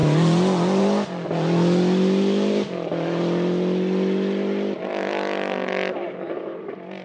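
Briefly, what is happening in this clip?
Lancia Delta HF Integrale Group A rally cars' turbocharged four-cylinder engines driven hard through several passes, the pitch climbing under throttle and dropping at each gearshift or lift.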